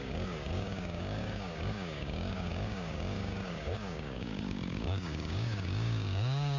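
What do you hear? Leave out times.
Stihl chainsaw making a felling cut in a large poplar trunk.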